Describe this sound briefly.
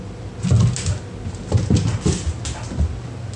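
A dog's claws clicking and scrabbling on a hardwood floor as it runs after a laser dot, in a few short spells with some dull thumps.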